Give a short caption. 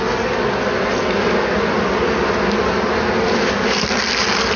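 A large number of Carpathian honeybees buzzing around an opened hive that is being worked for honey, a steady, wavering hum.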